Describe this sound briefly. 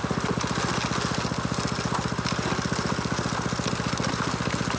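The small gasoline engine of a high banker's water pump running steadily, with water flowing through the sluice.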